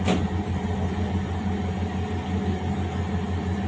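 Electrolux industrial washing machine running its final spin, a steady mechanical hum with a short click just after the start.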